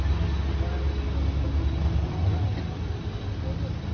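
Low steady rumble of an idling car engine, with faint voices of men talking under it.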